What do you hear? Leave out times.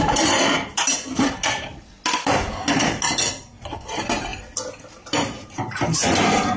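Plates and metal cutlery clattering and clinking in a steel sink as dishes are washed by hand, in irregular knocks and clinks throughout.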